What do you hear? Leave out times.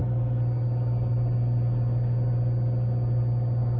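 Cessna 182's six-cylinder piston engine and propeller running at full takeoff power, a loud, steady low drone heard inside the cabin through the takeoff roll and climb-out.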